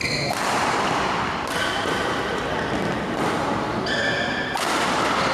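Badminton rackets striking the shuttlecock in a fast doubles rally: four sharp hits a second or more apart, with short high squeaks in between and a murmuring crowd behind.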